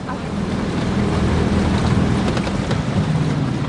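Small boat's motor running steadily, a low wavering hum, with wind and water noise.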